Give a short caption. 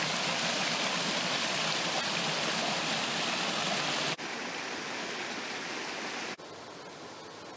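River water rushing over mossy granite rocks in the Mandeo river, a steady loud rushing noise.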